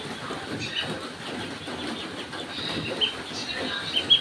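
Short high bird chirps now and then, two of them a little louder near the end, over the faint smacking and chewing of two cats eating cake crumbs.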